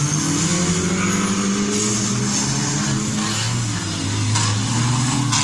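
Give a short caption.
Engines of several demolition derby cars running and revving at once, their pitches rising and falling as the cars accelerate and slow.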